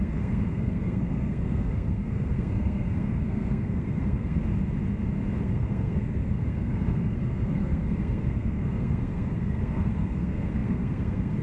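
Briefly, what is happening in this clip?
E2 series Shinkansen car running at speed, heard from inside: a steady low rumble of wheels on rail and running gear, with faint steady whines above it.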